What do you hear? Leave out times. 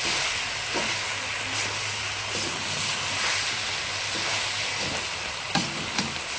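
Lamb and vegetables sizzling in a very hot wok while a metal spatula stirs them.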